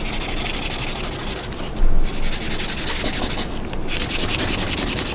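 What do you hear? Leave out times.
Felt-tip marker scribbling rapidly back and forth on paper, colouring in an area.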